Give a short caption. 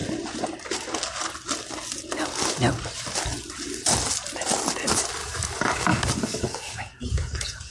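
Footsteps crunching on loose gravel and rustling handling noise, irregular and uneven.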